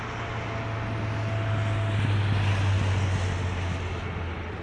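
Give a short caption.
Airbus A350-1000's Rolls-Royce Trent XWB jet engines running at low taxi power as the airliner rolls past, a steady rushing hum.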